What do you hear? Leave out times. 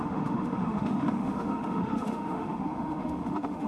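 Steady rush of traffic and tyres on a wet road.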